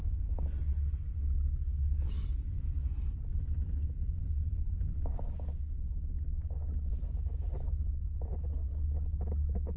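Gondola cabin riding up the line: a steady low rumble, with scattered brief creaks and knocks and a run of quick ticks near the end.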